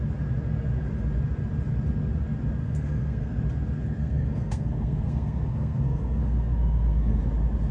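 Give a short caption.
Steady running noise of a moving V/Line diesel passenger train heard from inside the carriage: a continuous low rumble of wheels on the track and the train underway.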